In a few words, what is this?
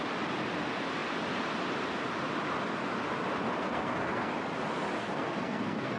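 ocean waves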